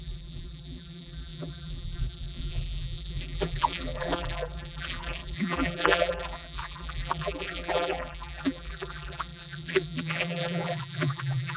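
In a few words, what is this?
kayak paddle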